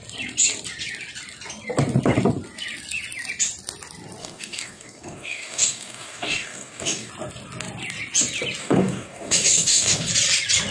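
Small birds chirping in short, high calls that recur every second or so, with a brief handling noise about two seconds in.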